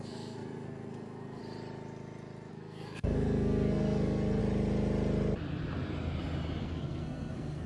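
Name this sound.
vehicle engine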